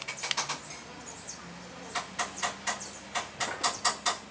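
Putty spreader scraping body filler across a car fender panel in short, quick strokes: a few at first, then a regular run of about three or four strokes a second from about halfway.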